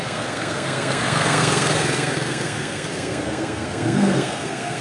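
Street traffic: cars and a motor scooter driving slowly past at close range, their engines running over tyre hiss, one swelling louder about one and a half seconds in. About four seconds in comes a brief rise and fall in pitch, the loudest moment.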